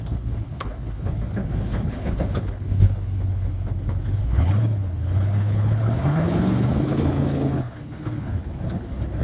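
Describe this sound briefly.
1976 Ford Bronco's V8 running under hard driving, revving up and easing off again and again, the pitch climbing and falling back several times, heard from inside the cab.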